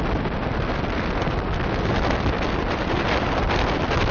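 Wind buffeting the microphone of a camera in a moving vehicle, a loud, steady rush over low road and engine rumble.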